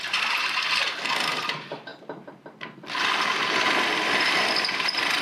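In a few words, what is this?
drill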